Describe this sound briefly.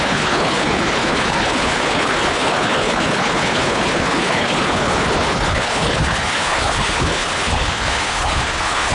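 The Namekawa Great Falls pouring and splashing down a broad rock face at low flow.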